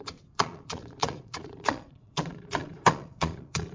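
Stone pestle pounding red chillies and garlic in a granite mortar (Thai krok): about a dozen sharp strikes at roughly three a second, coarsely crushing them.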